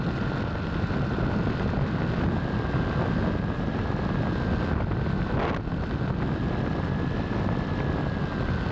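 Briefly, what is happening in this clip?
RC airplane's motor and propeller whining over a steady rush of wind on the onboard camera.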